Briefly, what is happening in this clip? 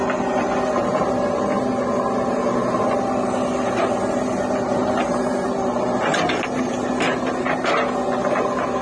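Diesel engine of a JCB 3DX backhoe loader running steadily with a deep hum.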